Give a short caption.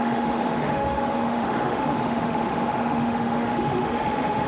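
Kyushu Shinkansen 800 series bullet train standing at the platform with its electrical equipment running.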